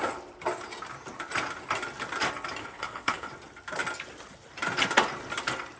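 Metal boat lift frame creaking and scraping as a steel pipe pries and shoves it along the shore, in repeated grinding surges about once a second, with the loudest push about five seconds in.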